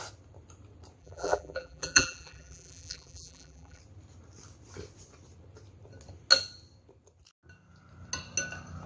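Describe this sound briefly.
A person eating noodles: slurping and chewing in short clusters of wet mouth sounds, with a couple of sharp clicks of a utensil against the bowl.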